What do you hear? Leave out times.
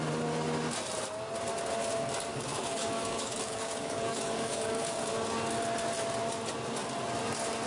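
Corded electric leaf vacuum-mulcher running steadily with a constant motor-and-fan whine. A dense crackle of leaves is drawn in and shredded by the impeller.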